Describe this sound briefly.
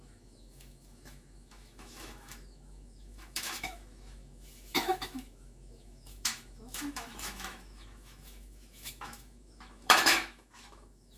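Knife working a piece of grilled meat on a metal tray: irregular clinks and scrapes of the blade against the tray, with a few louder knocks.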